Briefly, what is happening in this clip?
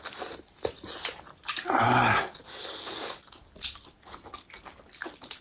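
Close-miked eating: noodles slurped and chewed and dumplings bitten, with many short wet mouth noises.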